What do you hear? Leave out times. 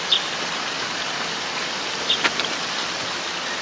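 Steady rush of flowing water in a zoo's polar bear pool.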